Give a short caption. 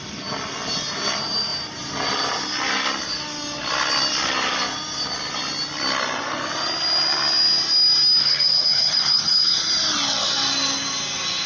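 Thunder Tiger X50-E electric RC helicopter in flight: the high whine of its brushless motor and rotors, with rotor noise swelling and sweeping up and down in pitch as it passes.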